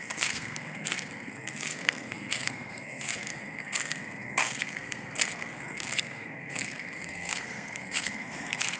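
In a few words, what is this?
footsteps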